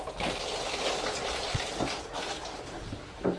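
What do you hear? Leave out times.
Steady rush of falling water, as of a waterfall.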